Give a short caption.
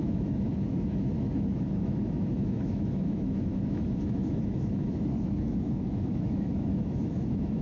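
Cabin noise inside an Airbus A321neo in flight: the steady low drone of the engines and the airflow over the fuselage, with a constant hum.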